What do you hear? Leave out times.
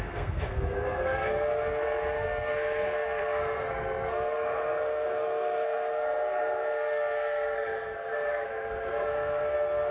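Canadian Pacific 2-8-0 Consolidation steam locomotive No. 3716 working hard under load, its exhaust beating low.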